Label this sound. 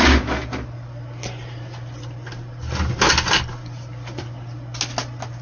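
plastic tray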